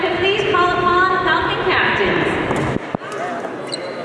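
A woman's voice announcing over a microphone, with a sharp click about three seconds in, after which the sound is quieter.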